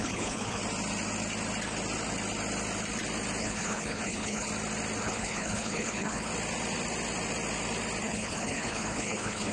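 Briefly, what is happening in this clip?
Diesel engines of a JCB 3DX backhoe loader and a tractor running steadily, a constant engine note without breaks.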